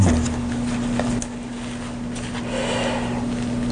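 Soft rustling and rubbing of a disposable respirator mask and its straps being pulled over a head, with faint ticks, over a steady low hum. A brief, louder low falling tone at the very start.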